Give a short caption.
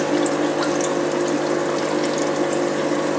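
Running aquarium with water circulating: a steady trickling, splashing water sound with faint scattered ticks, over a steady low hum.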